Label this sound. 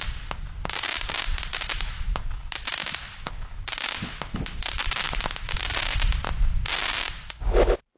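firework cake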